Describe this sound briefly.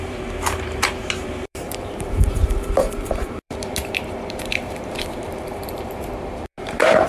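Fidget toys being handled and tapped on a paper mat: sharp clicks in quick clusters of three or four.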